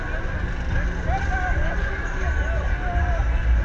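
On board a moving Huss UFO fairground ride: a steady low rumble from the running ride, a thin steady whine, and people's voices calling out briefly several times over it.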